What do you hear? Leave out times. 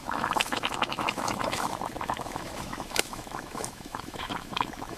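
Whole chicken being turned in simmering broth in a steel wok with metal tongs and a wooden spatula: liquid sloshing and bubbling, with repeated clicks and scrapes of the tongs against the pan.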